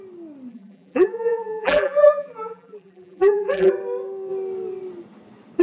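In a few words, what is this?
dog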